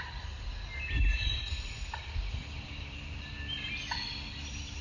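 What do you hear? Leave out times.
Several birds calling in woodland.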